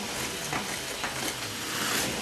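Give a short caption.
Power tools working fibreglass. A drill spins a cup brush against the panel in a loud, noisy grind.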